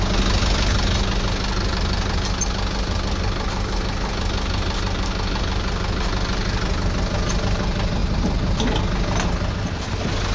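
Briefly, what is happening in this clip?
Small flatbed truck's engine idling steadily.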